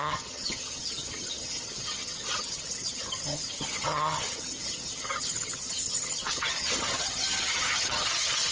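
Geese honking: two short calls about four seconds apart. In the second half come rustling and a few sharp clicks as the banana bunches are lifted and carried.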